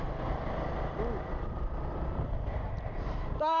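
Motorcycle being ridden at road speed: a steady, loud rumble of wind on the microphone over the engine's running. A voice starts near the end.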